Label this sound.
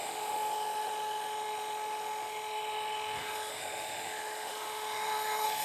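hair dryer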